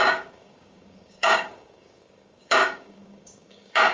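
Drumsticks striking a drum practice pad in slow, evenly spaced single strokes, four short sharp taps about one every second and a quarter. They are full wrist strokes that start and finish with the stick up, each stick rebounding off the pad.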